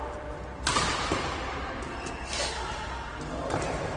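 Badminton rackets striking a shuttlecock during a rally: several sharp, separate smacks, the loudest about half a second in, ringing in a large hall.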